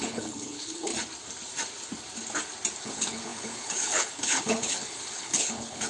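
A spatula scraping and knocking against a metal kadai as onion, tomato and green chillies are stirred, over a steady sizzle of frying. The knocks come irregularly, several to the second, and are densest about three and a half to five and a half seconds in.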